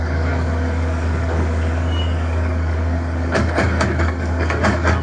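Heavy diesel machinery running with a steady low drone. A few sharp clunks come about three and a half to five seconds in, as debris is loaded.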